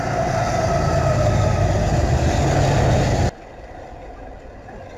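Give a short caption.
Diesel freight locomotive horn sounding in several short blasts.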